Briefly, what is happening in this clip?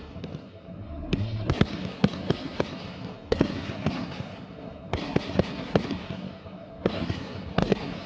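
A fireworks display with aerial shells bursting in quick succession: sharp bangs with crackling between them.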